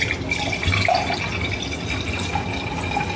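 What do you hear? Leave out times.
Wine pouring from a bottle into a stemless glass.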